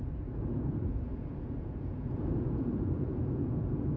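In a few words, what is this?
car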